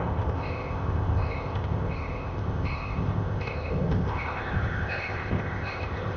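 Amtrak Pacific Surfliner passenger train rolling slowly into the station, its wheels and cars giving a steady low rumble. A bell dings steadily, about three strikes every two seconds. A higher whine joins the rumble about three and a half seconds in as the train keeps moving.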